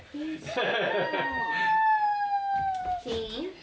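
A young child crying: one long wail that starts about a second in, lasts about two seconds and slowly falls in pitch.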